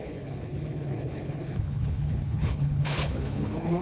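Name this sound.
race car engine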